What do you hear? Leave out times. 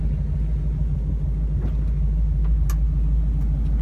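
GM 350 V8 idling steadily through dual exhaust, a low, even rumble.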